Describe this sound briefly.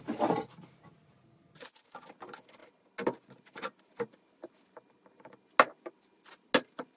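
Thin wooden strips and a wire lampshade frame being handled on a workbench: scattered taps, clicks and light rattles.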